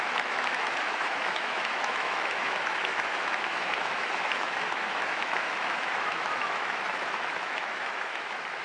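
Audience applauding: a dense, steady patter of clapping that begins to fade near the end.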